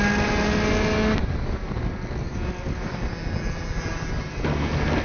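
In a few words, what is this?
kart engine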